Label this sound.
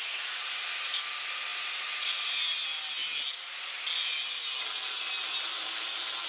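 grinder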